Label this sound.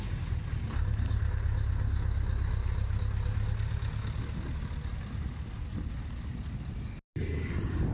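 truck engine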